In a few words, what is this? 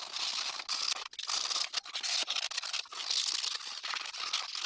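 hand sanding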